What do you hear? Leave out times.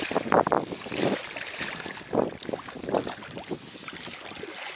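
Oars rowing an inflatable boat.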